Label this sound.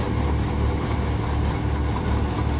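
tractor thresher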